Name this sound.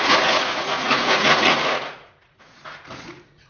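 gumballs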